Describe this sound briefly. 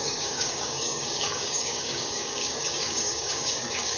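Water dripping and trickling in small, scattered drops.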